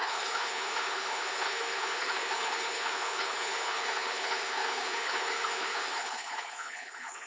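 Metal lathe taking a facing cut across a sawmill saw collar: the tool cutting the steel face with a steady hiss, a few steady tones from the running machine under it, chips spraying. The cut is cleaning up the collar's crushed, burred face. The sound eases off about five and a half seconds in.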